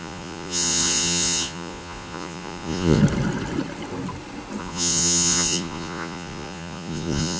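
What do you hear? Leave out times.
Scuba diver breathing through a regulator underwater, faint.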